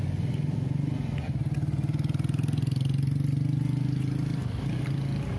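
A motorcycle engine running close by, growing louder about a second in and holding steady, then dipping briefly near the end.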